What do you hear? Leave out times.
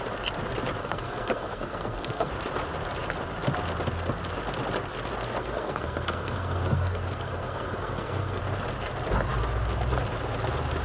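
Steady hiss and fine patter inside a car cabin, broken by a few sharp clicks of a fork against a plastic takeaway container as food is scooped up.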